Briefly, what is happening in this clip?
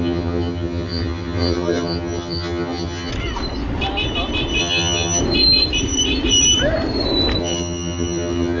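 Wind rumbling on the microphone of a moving electric scooter.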